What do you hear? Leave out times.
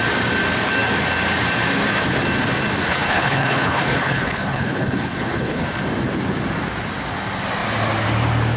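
Union Pacific hi-rail track inspection truck rolling slowly along the rails, its engine running and its rail wheels rumbling on the track.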